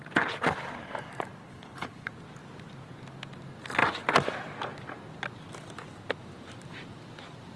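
Skateboard ollies on asphalt: sharp wooden knocks of the board's tail popping and the board landing. There is one cluster of hits about half a second in and a loud pair about halfway through, with lighter single knocks and rolling between them.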